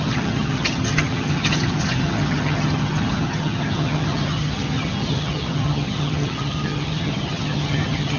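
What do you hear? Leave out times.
Water sloshing and splashing as chopped broccoli and cilantro are washed by hand in a steel bowl.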